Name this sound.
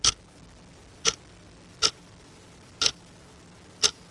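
clock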